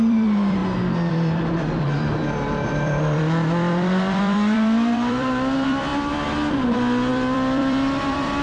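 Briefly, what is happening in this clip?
BMW 320i Group 5 race car's engine heard from inside the cockpit, driven hard. Its pitch climbs under full throttle, drops sharply at several quick upshifts and sweeps down and back up as the car slows for bends and accelerates out again.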